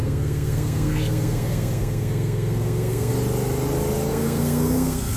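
Supercharged Ford V8 engine running loud and steady, its pitch creeping up slightly until about five seconds in, then dropping back.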